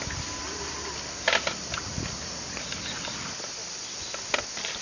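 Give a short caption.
Steady hiss of insects in the background, broken by a few short clicks and knocks as vegetables and a metal tray are handled over a large aluminium pot.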